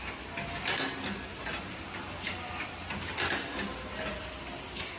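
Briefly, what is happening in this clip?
Paper cake-cup forming machine running.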